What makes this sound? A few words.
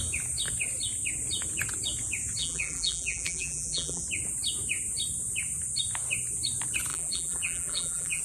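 bird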